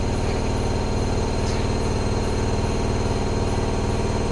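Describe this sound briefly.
Front-loading washing machine running: a loud, steady pitched hum with a fast, even low pulsing.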